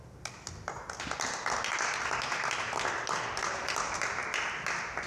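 A small audience applauding, starting about half a second in, with single claps standing out, thinning toward the end.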